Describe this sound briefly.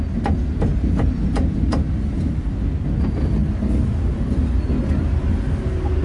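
Steel meat cleaver chopping roast pork on a thick round wooden chopping block.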